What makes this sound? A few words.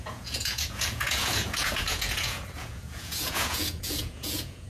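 spray paint can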